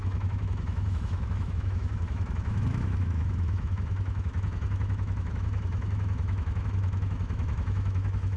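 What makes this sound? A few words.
ATV engine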